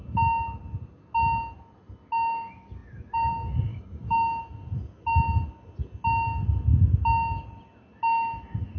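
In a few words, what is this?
crossing bell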